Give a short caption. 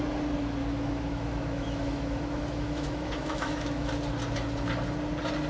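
Caterpillar hydraulic excavator's diesel engine running under working load as it digs and loads earth, a steady drone with a humming note that wavers slightly in pitch.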